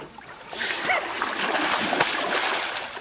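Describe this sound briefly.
Pond water splashing and churning around people wading in it while catching fish by hand.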